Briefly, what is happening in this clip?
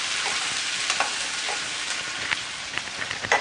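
Chopped small onions sizzling and crackling in hot oil in a nonstick kadai, with a few sharp knocks and scrapes of a spatula as they are stirred.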